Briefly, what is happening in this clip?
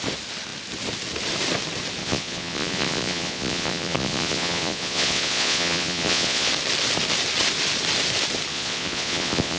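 Storm-force gusting wind buffeting a small tent, the fabric flapping and rattling without pause, with heavy wind noise on the microphone.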